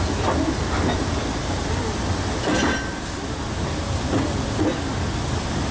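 Narrow-gauge diesel-pushed passenger train running along the track, heard from inside a coach: a steady low rumble of wheels and running gear.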